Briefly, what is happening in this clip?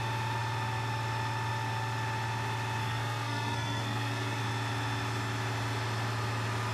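Ford TW-15 tractor's 6.6-litre six-cylinder diesel running steadily while driving a PTO dynamometer.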